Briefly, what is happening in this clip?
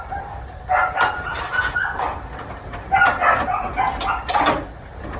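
Animal calls in irregular clusters of short, high yips and whines, with a few sharp clicks.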